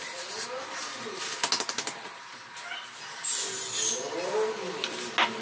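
Hands pressing and patting soft dough on a marble counter and handling a glass oil bottle: a cluster of light taps about one and a half seconds in, and one sharp knock near the end as the bottle is set down on the stone. A faint voice runs in the background.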